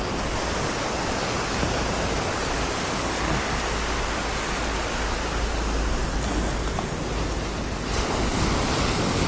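Ocean surf washing onto the beach in a steady wash of noise, with wind buffeting the microphone in a low rumble.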